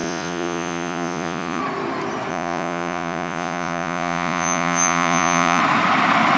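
Diesel engine of a Piranha 5 8x8 infantry fighting vehicle running as it drives over grass. The sound grows louder and rougher from about four seconds in.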